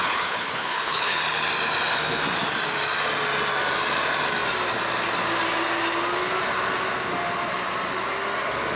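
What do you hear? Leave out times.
Kubota M6040SU tractor's diesel engine working hard under load, its pitch rising and falling, while the rear rotary tiller churns through deep mud and water.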